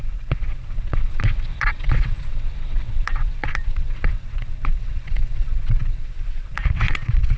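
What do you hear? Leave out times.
Wind rumbling on the microphone while a bike jolts over a rough forest trail, with frequent rattles and sharp knocks from the bike.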